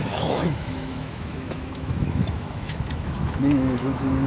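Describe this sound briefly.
Road traffic on a busy avenue: a steady noise of passing cars.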